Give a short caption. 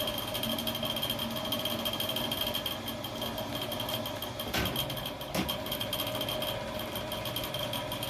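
Piano-key operating buttons of a National (Panasonic) NV-5120 video cartridge recorder clicking.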